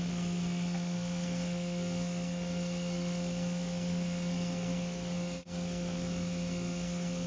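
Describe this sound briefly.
CNC milling machine cutting the radius face of a putter under coolant spray: a steady machine whine and hum with a hiss of coolant.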